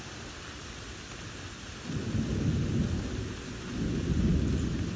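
Thunder rumbling in two long swells, starting about two seconds in, over the steady hiss of rain.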